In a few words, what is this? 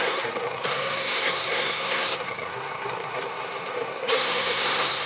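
airbrush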